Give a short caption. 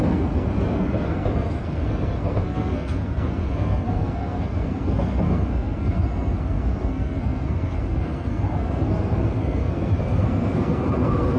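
Interior running sound of a Yokohama Municipal Subway 3000R car (Mitsubishi IGBT-VVVF control) travelling through a tunnel: a continuous rumble of wheels on rail.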